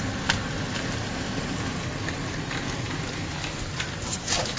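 00 gauge model train running on the layout: a steady low rumble with scattered light clicks. A short cluster of louder clicks and rustling comes near the end.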